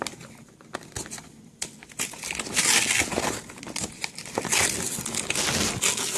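Cardboard-backed plastic blister pack being torn open by hand, crinkling and tearing in irregular bursts that start about one and a half seconds in.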